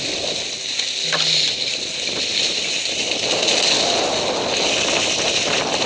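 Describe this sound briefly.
Mountain bike ridden downhill over a dry, leaf-covered forest trail: the tyres rolling through the leaves, with the bike rattling over bumps and wind rushing over the camera.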